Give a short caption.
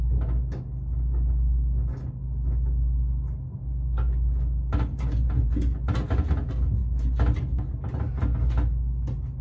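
Irregular clicks, knocks and scrapes of hands and a small tubing cutter handling the copper refrigerant lines of a walk-in freezer evaporator, over a steady low hum.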